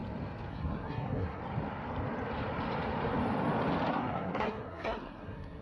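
Wind buffeting the microphone and tyre rumble of a bicycle being ridden, growing louder past the middle, with two sharp knocks close together near the end.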